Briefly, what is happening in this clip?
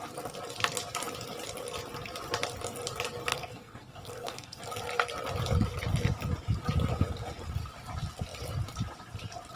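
Water streaming down from an overhead bamboo pipe and splashing over a person's head and hair onto a split-bamboo floor, with small splatters and knocks throughout.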